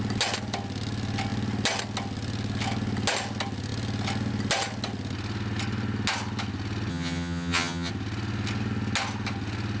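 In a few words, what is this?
drilling rig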